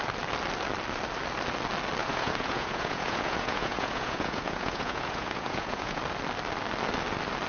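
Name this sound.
rain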